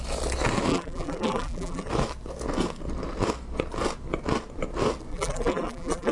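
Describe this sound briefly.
Close-miked crunching and chewing of packed shaved ice, bitten off in chunks: a dense, continuous run of crisp crunches.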